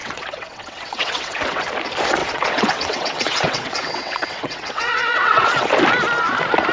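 Wet sloshing and squelching of water and mud as a Nile crocodile thrashes her head from side to side in a shallow mud pool. From a little past halfway, a run of short, repeated yelping calls comes in over it and becomes the loudest sound.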